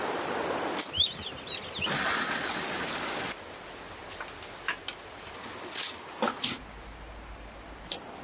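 Outdoor sounds in separate stretches. A steady rushing hiss breaks off abruptly twice, with a few short bird chirps between the two stretches. After that come a handful of sharp clicks and taps over a quieter background.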